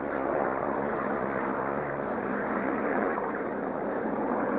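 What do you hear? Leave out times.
Steady distant roar of a formation of jet aircraft flying past.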